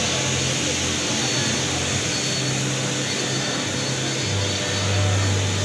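Steady, loud machine noise with a low hum that shifts in pitch about four and a half seconds in, over indistinct background voices: the din of laser engraving machines running in a busy exhibition hall.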